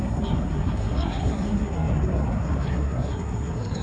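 Outdoor ambience: a steady low rumble with a few short, faint bird chirps and a faint, fast high-pitched ticking.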